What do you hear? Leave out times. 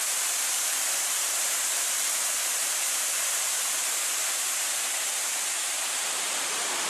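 Waterfall and fast-flowing river water rushing, a steady loud roar of white water.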